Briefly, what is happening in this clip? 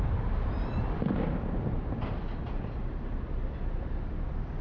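Road traffic noise from within a queue of cars at a light.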